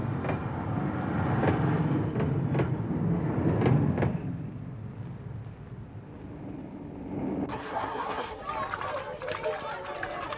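Electric train running past: a heavy rumble with repeated clacks of wheels over rail joints, fading away by the middle. About eight seconds in it cuts abruptly to outdoor voices and children's chatter.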